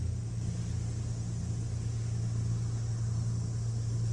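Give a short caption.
Engines of the Abukuma-class destroyer escort JS Tone heard across open water as a steady low drone.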